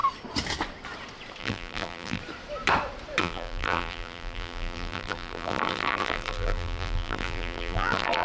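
Split bamboo strips clattering and knocking together as they are picked up and dropped, with a rooster crowing once for about two seconds near the end.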